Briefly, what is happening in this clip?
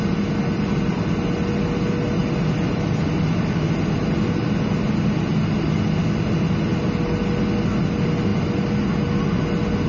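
Steady cabin roar of a Boeing 737-800 on approach: its CFM56-7B turbofan engines and the airflow past the fuselage, with a steady mid-pitched tone running through it.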